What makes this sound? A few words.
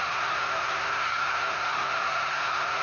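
motorcycle engine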